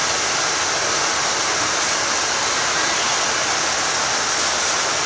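Steady, even rushing noise inside a moving London bus: road and cabin noise with no distinct engine note or other events.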